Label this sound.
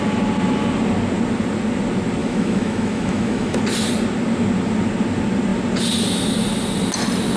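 TIG welder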